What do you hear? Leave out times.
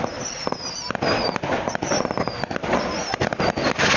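Fireworks going off in quick succession: a dense, continuous crackle of bangs and pops.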